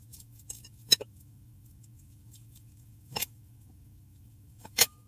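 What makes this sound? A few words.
spoon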